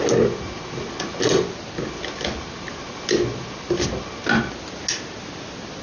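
Hand-operated jar-seaming tool being turned around a tin lid on a glass jar, crimping the lid onto the rim: a run of sharp metallic clicks and short scrapes, about one a second, stopping a little over four and a half seconds in as the seal is finished.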